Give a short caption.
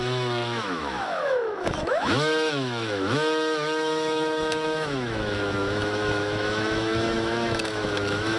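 Brushless electric motor (NTM 4248, 650kv) turning an 11x8 propeller on an RC model plane, heard from the plane's own camera.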